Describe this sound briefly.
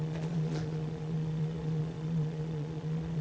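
A steady low mechanical hum at an even level.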